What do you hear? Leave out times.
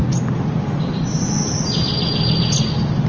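Birds chirping.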